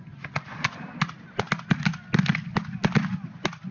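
Black-powder muskets fired with blank charges by a line of Civil War reenactors in a ragged, rolling volley: about fifteen sharp shots over four seconds, unevenly spaced and overlapping at times.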